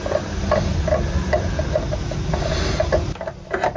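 Rubbing and low rumbling handling noise as a spin-on fuel filter is twisted loose by hand, stopping a little after three seconds in. A steady light ticking, about two to three ticks a second, runs under it.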